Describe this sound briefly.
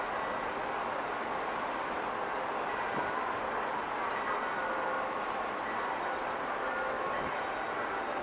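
Steady, even din of a busy railway station forecourt, with a few faint short tones sounding through it now and then.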